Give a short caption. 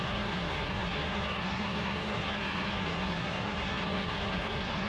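Crane truck's engine idling steadily.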